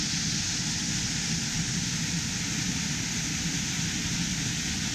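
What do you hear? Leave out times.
Waterfall pouring onto rock: a loud, steady, unbroken rush of water.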